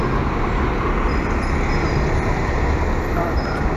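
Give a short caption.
Steady street traffic noise from passing cars and other road vehicles.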